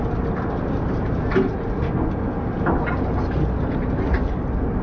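Steady low rumble of a party fishing boat's engine running, with a faint steady hum and a few light knocks over it.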